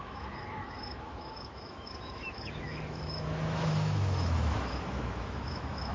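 Crickets chirping in a steady series while a car drives past. The car is loudest about four seconds in, and its engine note drops in pitch as it goes by.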